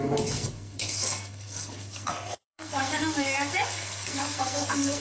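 Spatula stirring and scraping a spiced onion masala frying in oil in a metal kadai, with steady sizzling: the masala is being fried down until the oil separates. The sound cuts out for a moment about two and a half seconds in, and after that a wavering hum runs under the sizzling.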